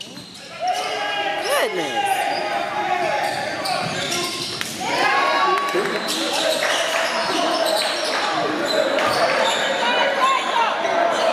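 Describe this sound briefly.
Live basketball game sound in a gym: the ball bouncing on the hardwood, sneakers squeaking, and players and spectators calling out and talking.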